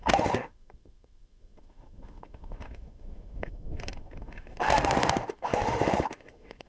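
Airsoft guns firing in rapid full-auto bursts: a short burst near the start, then two longer bursts of about a second each around the five- and six-second marks.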